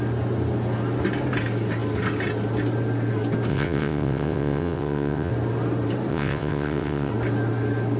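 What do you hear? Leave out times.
Komatsu PC130F excavator working: the diesel engine runs steadily under a hydraulic whine that shifts in pitch now and then, with a few knocks as the bucket digs wet mud in a trench.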